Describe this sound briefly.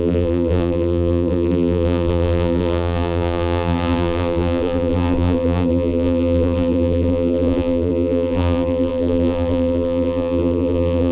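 A vehicle engine running steadily under a constant low rumble.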